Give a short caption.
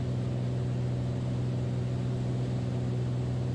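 Beechcraft Bonanza's piston engine and propeller droning steadily in the cabin: a constant low hum with no change in power.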